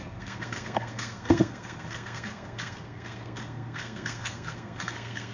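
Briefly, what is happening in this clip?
Rapid clicking and clacking of a 3x3 speed cube being turned during a solve, over a steady low hum.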